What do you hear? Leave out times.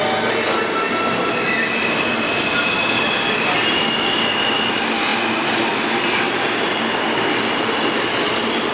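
Subway train noise in a station: a steady loud rumble and hiss of rolling stock.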